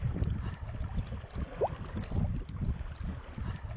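Choppy sea water sloshing and splashing as a person wades and swims through it, with wind buffeting the microphone. A short rising squeak comes about two seconds in.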